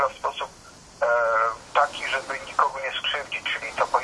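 A person talking, sounding thin and tinny with no bass, with a brief pause and then one long drawn-out syllable a little over a second in.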